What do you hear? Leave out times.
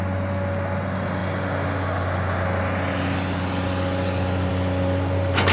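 Hydraulic excavator's diesel engine running steadily while it digs and loads soil.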